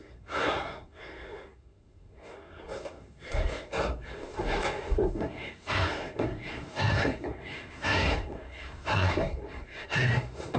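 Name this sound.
breathing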